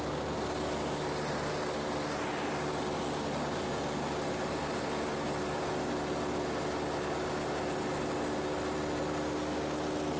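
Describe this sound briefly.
Cessna 172M's four-cylinder Lycoming piston engine and propeller running steadily in cruise flight, heard inside the cabin with a constant rush of air noise.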